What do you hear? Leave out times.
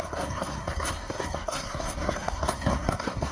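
Axial SCX10 II Unimog RC crawler's motor and drivetrain under throttle, straining against steep rock.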